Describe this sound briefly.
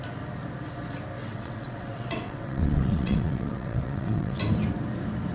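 Metal scissors snipping strips of 1-inch Zonas adhesive tape.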